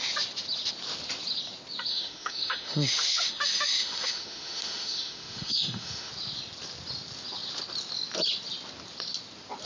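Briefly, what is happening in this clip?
Domestic hens clucking, a long string of short calls with brief clusters and pauses.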